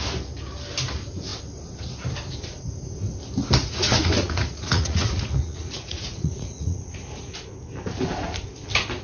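Kittens playing on a wooden floor: scattered light taps and knocks as they move about.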